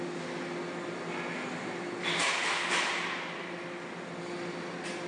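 Aluminium extrusion line machinery running with a steady hum and held tones. Louder hissing swells rise and fade about two and a half seconds in, and again near the end.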